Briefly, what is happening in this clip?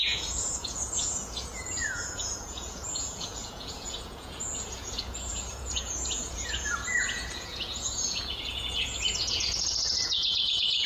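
Birds calling.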